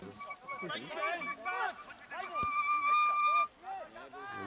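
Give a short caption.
Voices calling and shouting across a football pitch.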